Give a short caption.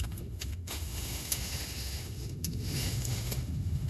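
Hand bypass pruners snipping small sucker shoots off the base of a holly trunk: several sharp snips scattered through.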